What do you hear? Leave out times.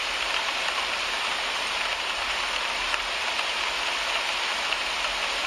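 Steady rain on a car windshield: an even hiss of rainfall with scattered sharp taps of single drops striking the glass.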